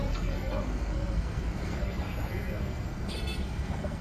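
Crowded KSRTC bus running with a steady low engine rumble, over a hubbub of passengers' voices at the packed door; a brief high-pitched sound cuts through a little past three seconds in.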